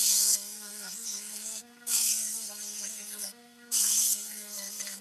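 Electric polishing wheel motor humming steadily, with a loud hiss about every two seconds, each lasting about half a second, as a steel hammer head is pressed into the compound-loaded buffing wheel.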